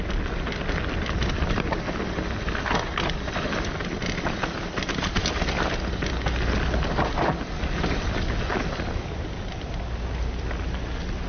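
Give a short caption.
Mountain bike riding fast down a dirt woodland singletrack: wind rushing over the microphone and tyres rolling over dirt and dry leaves, with frequent sharp clicks and knocks as the bike rattles over bumps.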